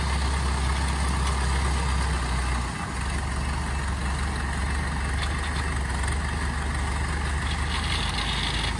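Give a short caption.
Kubota combine harvester's diesel engine running close up, a deep steady rumble.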